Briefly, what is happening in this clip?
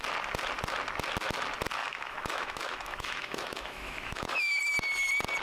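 A string of firecrackers with whistling fireworks going off. A fuse fizzes.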